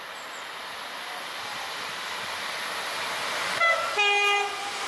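A pair of Class 158 diesel multiple units approaching at speed, their running noise growing steadily louder. Near the end the leading unit sounds its two-tone horn: a brief high note, then a lower note lasting about half a second.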